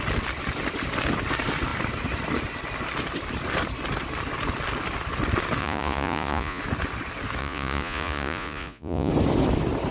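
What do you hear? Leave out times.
Passenger train running on the line, heard from on board: a steady rumble and rattle of wheels on rails.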